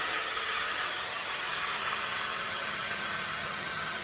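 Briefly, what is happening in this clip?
Electric jigsaw cutting a straight kerf into a soft wood board, the first edge of a notch.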